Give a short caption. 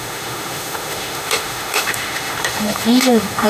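Beef, onion and egg frying in a pan, a faint steady sizzle.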